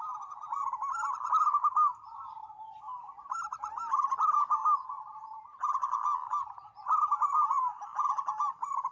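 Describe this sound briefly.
Several zebra doves (perkutut) cooing at once in a busy, overlapping chorus.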